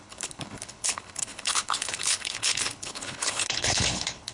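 Brown foil-laminate MRE pouch being torn open and pulled apart by hand: irregular crinkling and tearing crackles that start about half a second in and come thickest in the middle and near the end.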